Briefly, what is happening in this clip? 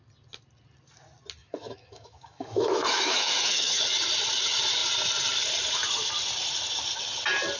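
A metal ladle clinks a few times against an aluminium pot of caramelized sugar.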